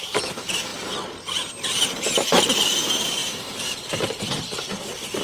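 Electric RC monster trucks racing on dirt: motors and gears whining high, tires scrabbling, with a few sharp thumps as the trucks hit and land off the ramps.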